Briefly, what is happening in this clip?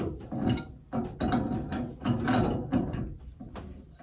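Pipe wrenches tightening threaded steam-pipe fittings.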